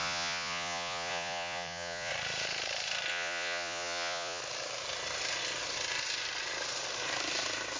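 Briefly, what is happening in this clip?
Eurocopter EC135 air ambulance helicopter lifting off and climbing away: loud, steady rotor and turbine noise with a constant whine running through it.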